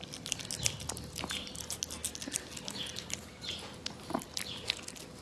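A small Chihuahua biting and chewing soft banana, with quick, irregular wet smacking and clicking of its mouth, several times a second. The sound is faint.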